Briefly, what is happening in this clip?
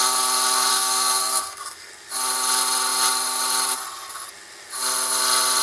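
Metal lathe turning a Stuart S50 cylinder cover casting.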